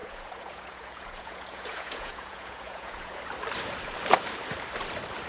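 Wet cloth being wrung out by hand: water trickling and dripping over a steady soft outdoor hiss, with one short splat about four seconds in.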